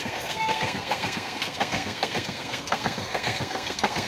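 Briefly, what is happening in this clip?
Express train passing close by at speed.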